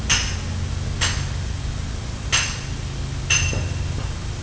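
Small bell tinkling four times, about a second apart, each a short bright ring over a faint low hum.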